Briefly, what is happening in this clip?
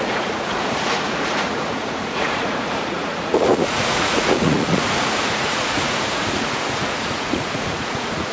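Ocean surf washing and breaking steadily, with wind buffeting the microphone.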